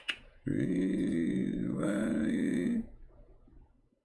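A long, low, rough vocal sound lasting about two seconds, beginning under a second in, after a few quick clicks.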